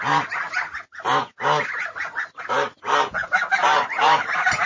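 Flock of white domestic geese honking, a rapid run of loud, overlapping calls several times a second.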